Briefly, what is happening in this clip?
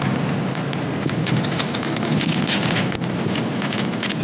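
Sheets of printer paper rustling and crackling as they are rolled and pressed into a tube by hand.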